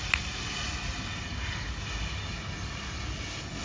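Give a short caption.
Cobra hissing with its hood raised.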